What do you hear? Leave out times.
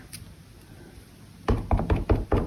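Stamping supplies handled on a craft table.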